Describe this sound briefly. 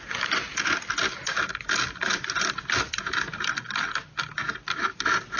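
Small metallic clicks and rattles of a hand nut driver loosening a screw on a control board's mount inside a metal machine cabinet.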